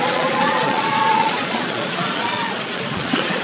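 Tsunami floodwater and debris rushing through a town, a continuous noisy rush, with people shouting long, drawn-out calls over it.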